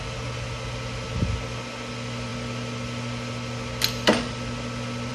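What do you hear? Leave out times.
Sharp LMV-42 vertical milling machine head running steadily with the quill power down-feed engaged: a constant motor hum with a steady whine.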